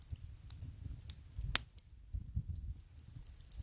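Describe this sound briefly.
Wood campfire burned down to glowing coals, crackling faintly with scattered sharp ticks and pops.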